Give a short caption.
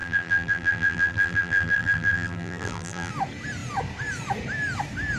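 Young cockapoo puppies whimpering and whining, many short high whines that rise and fall.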